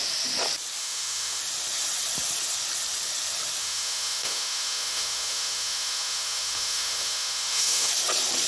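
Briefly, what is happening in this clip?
Metal spoon scraping and knocking against the pot as onions are stirred while they fry, over a steady sizzle.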